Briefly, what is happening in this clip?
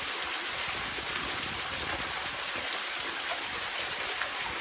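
Water of a mountain stream rushing and splashing over rocks and small falls, a steady rushing hiss.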